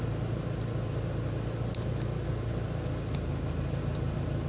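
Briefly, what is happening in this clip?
Steady low hum of an idling car engine.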